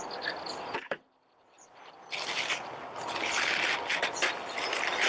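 A clear plastic bag crinkling and rustling in irregular bursts as a folded turf golf mat is handled inside it, starting after a brief moment of silence.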